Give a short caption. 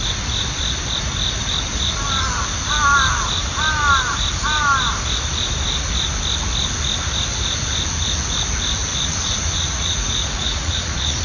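Insects chirping steadily outdoors: one with a rapid, regular pulsing chirp and another with a continuous high-pitched buzz.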